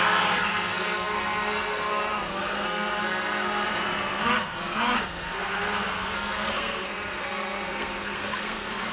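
Small DJI Mavic quadcopter drone lifting off: its propellers spin up with a quickly rising whine, then settle into a steady buzzing hover. The pitch rises and falls twice about halfway through as it manoeuvres.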